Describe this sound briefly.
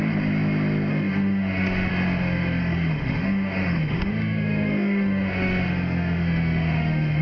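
Suzuki SV650S's V-twin engine heard from a camera mounted on the bike, its pitch rising and falling as the rider accelerates and shifts.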